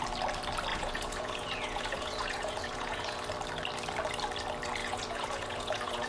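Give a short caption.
Hang-on-back aquarium filter spilling a steady stream of water into a plastic tote, with a low steady hum underneath.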